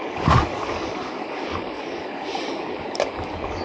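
Steady rush of flowing stream water. A short loud noise cuts in about half a second in, and a sharp click comes about three seconds in.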